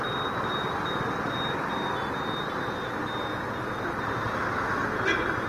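Steady motorcycle and road-traffic noise from a Yamaha R15 V3 at a junction, with a short high-pitched beep repeating about twice a second over it.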